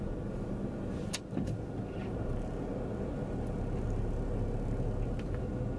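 Steady low rumble of a car heard from inside the cabin while driving, with a single sharp click about a second in.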